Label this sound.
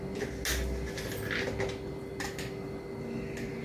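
spoon and pan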